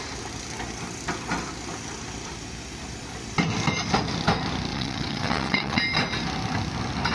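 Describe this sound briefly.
Hydraulic rock breaker on a Kobelco SK220 excavator hammering stone in rapid, repeated impacts over the excavator's diesel engine.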